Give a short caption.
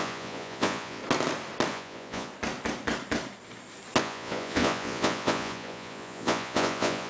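Gemstone Fireworks Skull Crusher, a 100-shot 1.3G compound barrage with 30 mm tubes, firing shot after shot.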